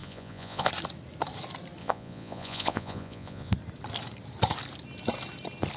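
A hand squeezing and turning raw chicken pieces in a wet spice marinade in a stainless steel bowl: irregular squelches and light clicks of meat against the steel.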